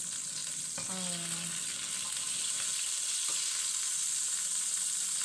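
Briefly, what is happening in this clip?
A beef patty sizzling in a frying pan over a gas flame.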